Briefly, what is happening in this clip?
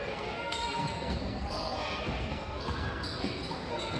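A ball bouncing repeatedly on a gym floor during a school game, with players' and spectators' voices echoing in a large hall.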